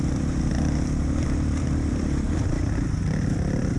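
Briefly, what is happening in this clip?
Enduro dirt bike engine running and revving over a rough trail, its pitch rising and falling.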